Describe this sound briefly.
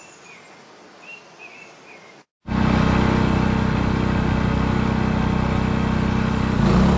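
Birds chirping over quiet outdoor ambience.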